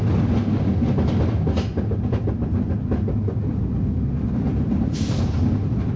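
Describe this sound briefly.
Interpark Bullet Train steel roller coaster running along its track, heard from on board: a steady low rumble from the wheels with quick clacks at the track joints.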